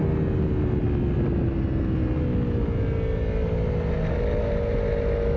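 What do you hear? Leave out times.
Aprilia Tuono V4 Factory's V4 engine heard onboard at speed.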